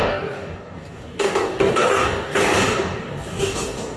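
Forcible-entry tool working a steel training door: a metal clang rings and fades, then creaks and knocks as the bar pries at the door, with a sharper ringing hit a little past halfway.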